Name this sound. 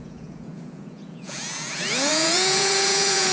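cordless drill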